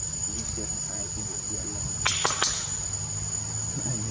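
Insects droning steadily at a high pitch, with three sharp clicks in quick succession a little past the middle.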